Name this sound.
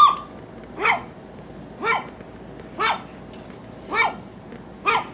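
dog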